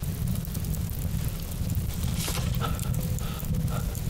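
Low, dark ambient drone with faint scattered crackles; a faint thin tone comes in about two and a half seconds in.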